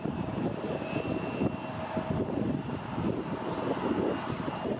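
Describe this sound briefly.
A United Express Embraer E175 jet landing, its twin turbofan engines making a steady rumble and roar with faint whining tones over it.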